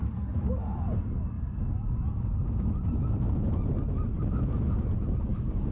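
Arrow steel looping coaster train running down a drop: its wheels rumble on the track and wind rushes over the wrist-mounted camera's microphone, with riders yelling about a second in and again around the bottom of the drop.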